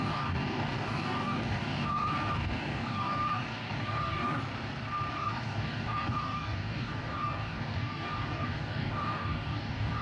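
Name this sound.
reversing alarm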